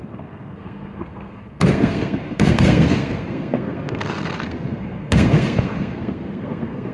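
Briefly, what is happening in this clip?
Aerial fireworks shells bursting: about eight sharp booms at irregular intervals, each trailing off in a long echo, with smaller pops in between.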